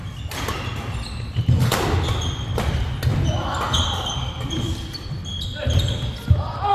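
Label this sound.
badminton rally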